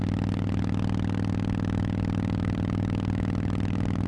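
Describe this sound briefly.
Harley-Davidson Forty-Eight V-twin running loud through Vance & Hines exhausts, held at a steady engine speed.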